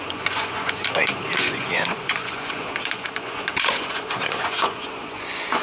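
Hard plastic wire carrier being pulled up out of its clips and handled in a BMW E46 engine bay: a run of scattered sharp plastic clicks and knocks, the sharpest a little before four seconds in.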